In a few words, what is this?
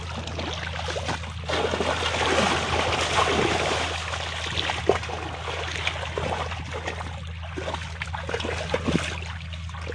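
water splashing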